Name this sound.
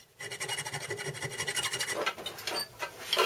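power drill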